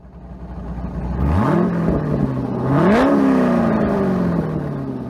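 Car engine revving twice. It fades in at a low idle, rises sharply about one and a half seconds in, then gives a bigger rev about three seconds in that slowly falls away.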